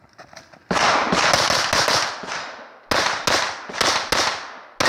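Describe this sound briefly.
Pistol shots fired in fast pairs and short strings during an IPSC practical shooting stage, each crack with a short echo.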